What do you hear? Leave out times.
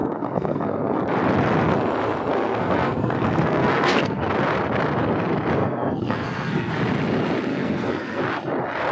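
Loud rushing wind noise on the microphone of a camera being carried along a street, with a few short sharp cracks scattered through it.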